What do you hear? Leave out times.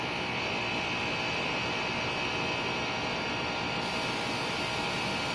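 Air conditioner compressor and fan motor running under load while being charged with R22 refrigerant.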